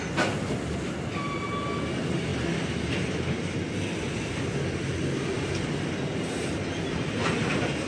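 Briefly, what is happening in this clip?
Diesel-hauled freight train passing close by.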